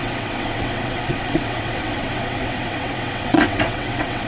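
Steady low hum and hiss of background noise, with one sharp knock about three and a half seconds in, followed by a fainter tap.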